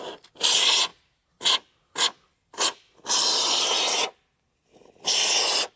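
Expanding foam spraying from an aerosol can through a straw nozzle, hissing out in a run of separate spurts as the trigger is pressed and let go: several short spurts and two longer ones of about a second.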